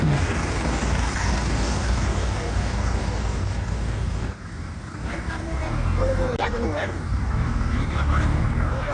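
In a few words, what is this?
car engine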